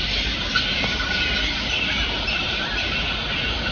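Birds chirping over a low steady outdoor rumble, with a faint thin steady high tone holding from about a second in.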